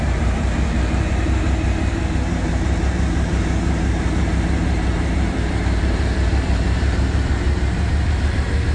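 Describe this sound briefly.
Heavy diesel locomotive engine running with a steady low throb.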